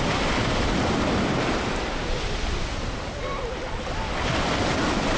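Ocean surf breaking and washing onto a beach as a steady rush that eases off briefly about two-thirds of the way through. Faint, distant children's voices come through under the surf.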